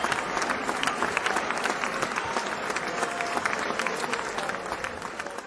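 Crowd applauding, dense hand clapping with a few faint whistle-like tones, fading away near the end.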